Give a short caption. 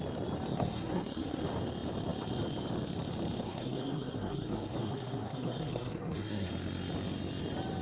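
Motorcycles running close by at low speed, heard from a moving motorcycle as a steady, loud rush of engine and road noise, with people shouting now and then.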